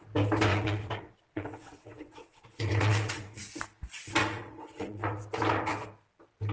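Hollow plastic toilet cistern being handled and pressed onto its wall fitting: a run of irregular knocks, rattles and scrapes of the plastic tank.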